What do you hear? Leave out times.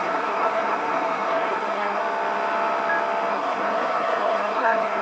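Can-Am UTV race car running at steady speed over a dirt road, heard from inside the cab: a constant engine drone mixed with wind and gravel noise.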